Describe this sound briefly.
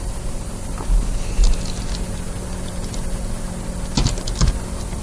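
Computer keyboard and mouse clicks.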